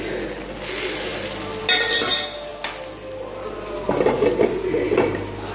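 Batter sizzling in a hot non-stick pan, with a sharp ringing metal clink a little over one and a half seconds in. Several knocks of cookware follow as a glass lid is set over the pan.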